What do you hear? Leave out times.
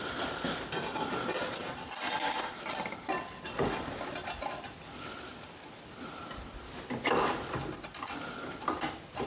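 Metal clinking and scraping as a cut sheet-steel piece is worked in a cast-iron bench vise and the vise handle is turned.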